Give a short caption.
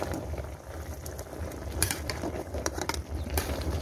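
Pinakbet cooking in an aluminium pot, heard in several short cuts. First the vegetables simmer, with light clinks of a metal ladle against the pot.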